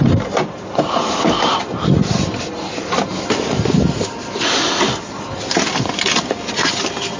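Handling of a car's service logbook in its plastic document wallet: plastic and paper rustling as it is pulled out and opened, with a few soft knocks and sharp clicks along the way.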